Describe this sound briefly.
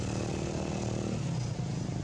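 A motor vehicle engine running steadily with a low hum over traffic noise.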